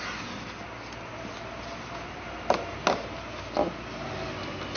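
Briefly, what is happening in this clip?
A sheet of paper being folded by hand, fingers rubbing and pressing along the creases, with a few short sharp clicks as the paper is handled.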